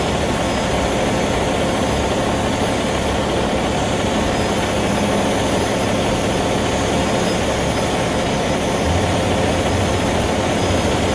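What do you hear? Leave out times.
Steady mechanical drone with a low hum, unchanging throughout.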